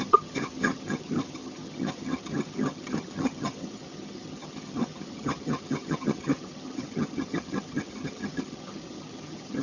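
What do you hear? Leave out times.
Needle file rasping on a handmade metal ring.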